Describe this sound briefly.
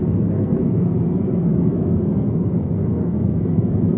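Steady cabin roar of an Airbus A350-900 on approach, heard from a window seat over its Rolls-Royce Trent XWB engine: engine and airflow noise.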